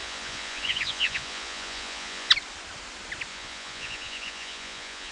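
Small songbirds giving short, sharp chips and chirps scattered through, with a quick run of repeated notes about three and a half seconds in, over a steady background hiss.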